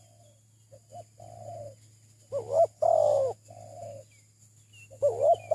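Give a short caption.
Spotted doves cooing.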